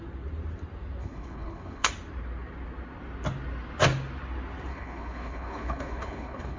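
Sharp plastic clicks as a plastic card is slid along the seam of a Lenovo Legion Y540 laptop's bottom panel, popping its clips loose: two loud snaps about two and four seconds in, with a softer one between, then a run of lighter ticks.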